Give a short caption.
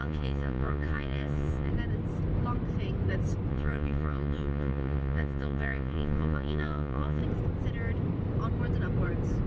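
Steady road and engine noise inside the cabin of a car driving on a highway, a constant low rumble under a woman's talking.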